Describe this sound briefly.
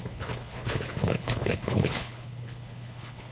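Scratching and rustling on a quilted bedspread in three irregular spells, from a Chinese crested puppy pawing and digging at the covers. A steady low hum runs underneath.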